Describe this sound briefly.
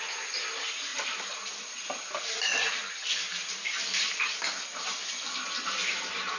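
Metal potato masher working steamed taro and ube in a stainless steel bowl: scraping and squishing with sharp clinks against the bowl.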